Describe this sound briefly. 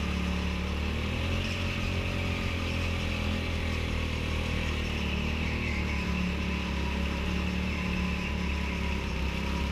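Go-kart engine running hard, its buzzing pitch wavering.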